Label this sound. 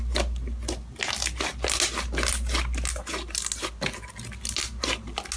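slime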